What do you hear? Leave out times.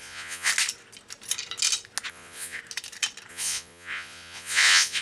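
Scattered light metallic clinks and scrapes of cut metal strapping being handled and marked with a nail.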